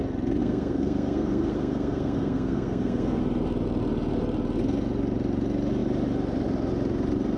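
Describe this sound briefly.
Predator 212cc single-cylinder four-stroke engine on a Craftsman GT5000 riding mower, running steadily as the mower is driven along.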